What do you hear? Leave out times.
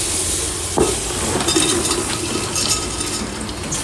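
Potato-and-carrot sabzi sizzling in hot oil in a pan while it is stirred, with a few sharp clinks of the spoon against the pan.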